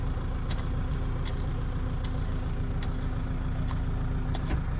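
A backhoe loader's diesel engine running steadily with an even hum, and a few short sharp clicks scattered through it.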